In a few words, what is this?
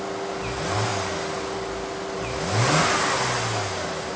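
car engine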